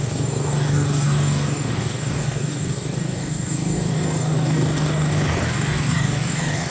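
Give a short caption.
A motor vehicle engine running nearby.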